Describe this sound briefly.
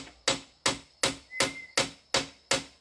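Repeated hammer blows: scattered single and paired strikes.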